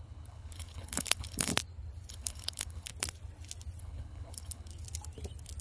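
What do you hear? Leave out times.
Fine nylon fishing net crackling and rustling as hands pull it apart to pick out small fish and debris.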